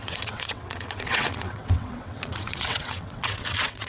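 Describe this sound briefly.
Clear plastic bags crinkling and acrylic keychains with metal key rings clicking as they are handled and packed, over a low steady hum.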